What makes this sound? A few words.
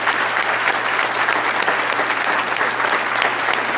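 applause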